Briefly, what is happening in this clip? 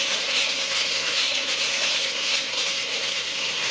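Light-sport aircraft engine running at idle under a loud rush of airflow as the plane glides in on final approach with full flaps.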